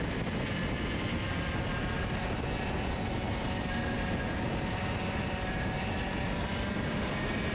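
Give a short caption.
A racing kart's old IAME two-stroke engine, heard from onboard at racing speed.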